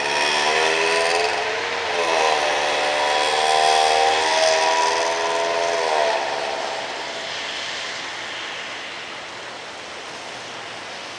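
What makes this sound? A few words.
horn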